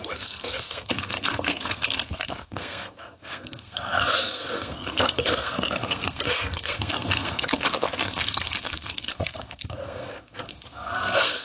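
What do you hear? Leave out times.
Close-miked eating sounds: wet slurping and chewing of seaweed-and-oyster knife-cut noodles (maesaengi gul kalguksu), with crisp crunching bites of cabbage kimchi. A continuous run of sticky clicks and wet smacks, with short pauses between mouthfuls.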